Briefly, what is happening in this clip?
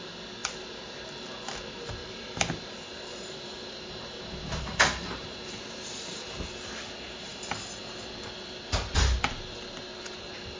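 Irregular small clicks and taps of a plastic triangle opening pick and a metal pry tool working around the edge of an iPhone XS Max screen as the adhesive is loosened.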